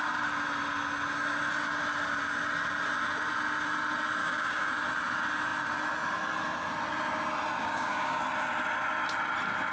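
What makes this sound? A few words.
RC excavator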